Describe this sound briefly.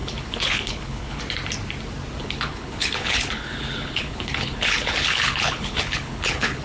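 Small plastic mystery pin package crinkling and clicking in the fingers as it is picked and pulled at, in irregular bursts. The package is sealed tight and is hard to open.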